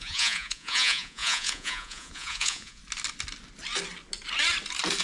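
Towel rubbing along the sections and line guides of a telescopic fishing rod: about eight short scratchy wiping strokes, each about half a second to a second apart.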